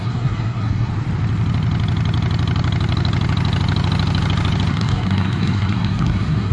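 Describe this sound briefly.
Motorcycle engine running steadily as the bike is ridden, a continuous low rumble.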